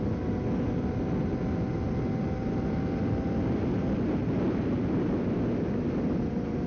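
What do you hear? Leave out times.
Yamaha FZR600R's inline-four engine running at road speed, with wind noise.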